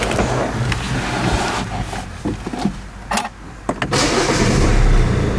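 Clicks and handling noises inside a Ford Focus, then the engine starting about three and a half seconds in and settling into a steady run.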